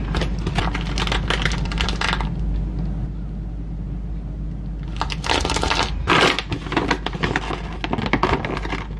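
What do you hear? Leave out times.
Plastic food packaging crinkling and rustling as packs are handled, over a low hum.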